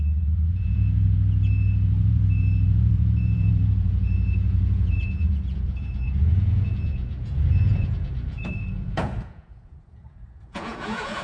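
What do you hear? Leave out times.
Ford E350 van engine running as the van is driven and repositioned.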